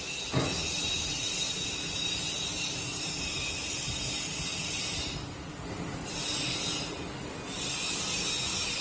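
Electric motor and worm gearbox driving a stainless steel paddle mixer, running with a steady hiss-like whirr. A single sharp knock comes about half a second in, and the high hiss dips briefly twice past the middle.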